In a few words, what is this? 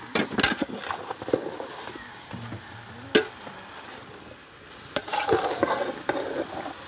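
cooking pot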